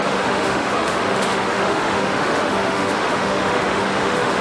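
ED75 electric locomotive standing at the platform with its on-board equipment running: a steady hum over a constant rushing noise.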